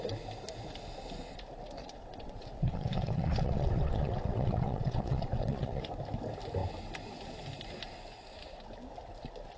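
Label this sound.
scuba bubbles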